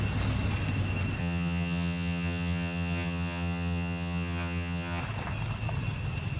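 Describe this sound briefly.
Steady high-pitched drone of insects, one unbroken tone with a higher overtone, over a low rumble, with a few faint crackles of dry leaves underfoot.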